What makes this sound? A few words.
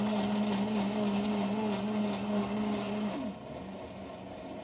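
blender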